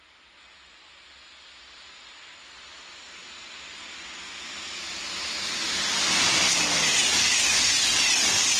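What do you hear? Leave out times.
Two coupled TGV Atlantique high-speed trainsets approaching and passing at speed.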